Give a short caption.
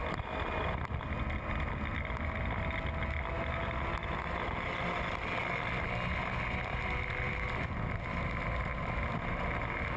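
2004 Porsche 996 GT3's 3.6-litre flat-six under hard acceleration at high revs, heard from inside the cabin over wind and road noise.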